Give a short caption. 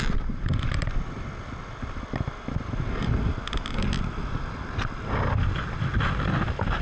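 Irregular splashing and sloshing of river water as a trout is released by hand and a landing net is swished through the shallows, mixed with knocks and rubbing from handling close to the camera.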